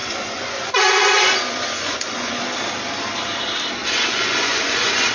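A vehicle horn honks twice: the end of one blast right at the start, then a half-second blast about half a second in, over steady outdoor traffic noise.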